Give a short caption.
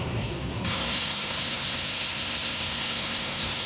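Compressed air hissing from the pneumatic valves and cylinders of a stainless steel slaughter restraint box as it is worked.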